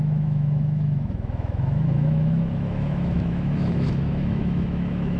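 Quad (ATV) engine running as it is ridden along a dirt trail. It eases off briefly about a second in, then picks up again and holds steady, fading out at the very end.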